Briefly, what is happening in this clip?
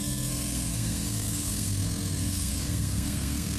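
Spray paint hissing steadily and without a break, over a steady low hum, while the engine covers are spray-painted black.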